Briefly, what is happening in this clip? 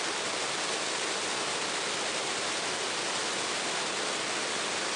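Snowmelt mountain stream rushing and splashing down a small cascade over boulders, a steady, even roar of white water.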